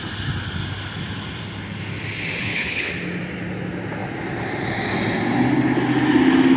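Road vehicles passing on wet pavement, their tyres hissing through the water in swells. An engine hum builds over the last couple of seconds as another vehicle approaches.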